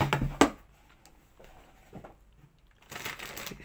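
Clear plastic packaging bag crinkling as it is handled: a run of sharp crackles at the start, a pause of about two seconds, then crinkling again near the end.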